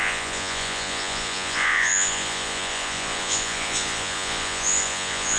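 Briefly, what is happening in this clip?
Wild forest birds calling over a steady outdoor hiss.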